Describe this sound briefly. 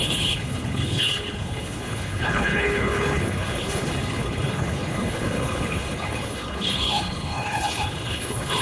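Heavy city traffic at a standstill: a steady rumble of car, bus and motorbike engines, with horns honking again and again, some long blasts and some short toots, of several different pitches. Unfiltered street noise of the kind called noise pollution.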